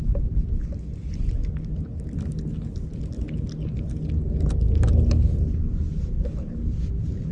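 A cat chewing dry food right at the microphone, a run of small crunching clicks, over a steady low rumble.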